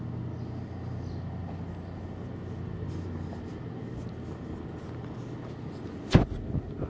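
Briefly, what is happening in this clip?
A steady low mechanical hum.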